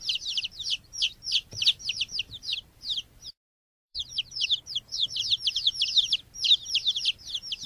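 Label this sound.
chicks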